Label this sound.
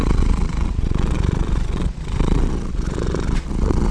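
cat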